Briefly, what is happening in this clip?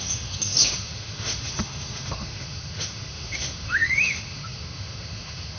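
Outdoor ambience of scattered short high bird chirps and a few faint clicks over a steady low rumble.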